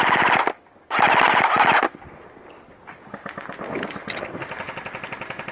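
Airsoft guns firing on full auto: two loud, rapid bursts of about a second each close by, then quieter rapid fire carrying on from about two and a half seconds in.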